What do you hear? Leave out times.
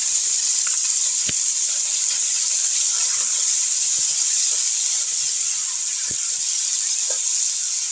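Diced meat sizzling in hot oil in a nonstick wok as it is stirred with a spatula.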